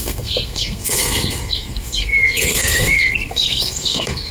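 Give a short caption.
Rabbits scuffling and scrabbling on dirt and wire mesh as they chase and hop, in quick bursts of paw-scratching and light knocks. A few short bird chirps come now and then.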